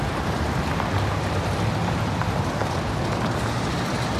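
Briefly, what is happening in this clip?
Pickup trucks driving past on a gravel road: a steady hum of engines mixed with the noise of tyres on gravel.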